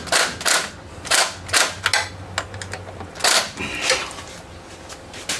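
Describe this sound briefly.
Hand socket ratchet clicking in quick runs as bolts are driven and tightened, with scattered single metal clinks of tools and parts.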